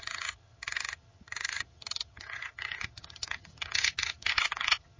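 A wooden block tapping a wooden casting pattern down into molding sand, with the pattern pressed and grating into the sand: about a dozen short, gritty taps and scrapes at an uneven pace.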